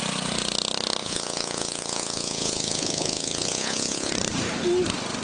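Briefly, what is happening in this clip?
A racing go-kart's small engine running as it laps a dirt track.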